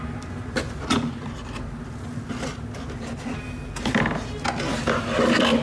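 Cardboard box being handled and opened, with the aluminium Bialetti Moka Express pot slid out of it: cardboard and metal rubbing and scraping, with a few light knocks. The loudest scrape comes near the end.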